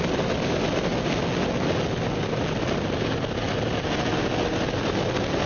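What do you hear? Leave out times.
Heavy wind rush on the microphone of a moving motorcycle.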